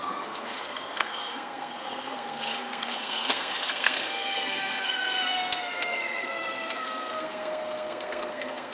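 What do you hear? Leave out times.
Scattered light metal clinks of hand tools and a floor jack being handled under a car, over a faint background.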